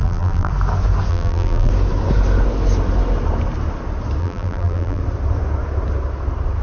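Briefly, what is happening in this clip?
Low, uneven rumble of wind buffeting the camera microphone outdoors, with faint rustling over it.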